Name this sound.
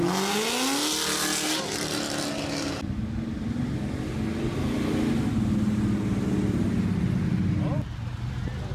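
car engine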